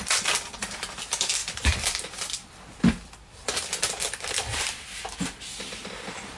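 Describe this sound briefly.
Trading cards and plastic card sleeves being handled on a tabletop.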